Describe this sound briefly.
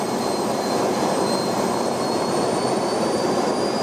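Small model jet turbine running on a test stand: a steady loud rush with a high whine on top.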